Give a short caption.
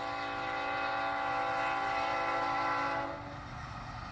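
A CN diesel locomotive's multi-chime air horn sounds three blasts.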